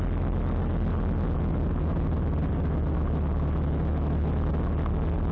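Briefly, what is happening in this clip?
Motorcycle engine running loud and steady while riding at road speed, a low drone with a rushing noise over it.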